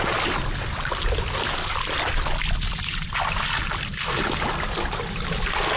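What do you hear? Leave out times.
Footsteps wading through shallow flood water among grass, with a splash and slosh at each step in an uneven rhythm.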